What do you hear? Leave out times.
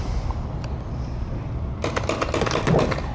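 Paintball markers firing in rapid strings of sharp pops.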